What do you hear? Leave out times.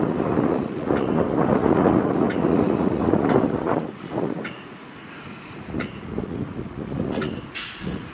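Class 60 diesel locomotive hauling a loaded stone train towards the listener, its engine and the rolling wagons making a steady rumble.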